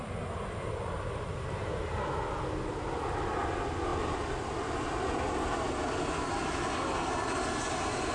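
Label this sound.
engine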